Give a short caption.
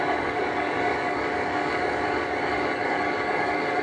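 O-gauge Lionel model train rolling past on FasTrack: a steady, even rumble and hum from the passenger cars and locomotive running on the track.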